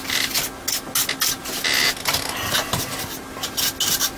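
A small brush scrubbing loose dust off an old valve television chassis, in quick, irregular scratchy strokes.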